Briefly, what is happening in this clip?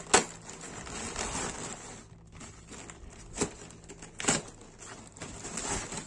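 Plastic packaging crinkling and rustling as a poly mailer bag and a plastic product bag are handled and opened, with a few sharp snaps along the way.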